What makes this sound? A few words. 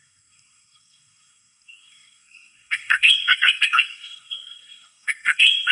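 bulbul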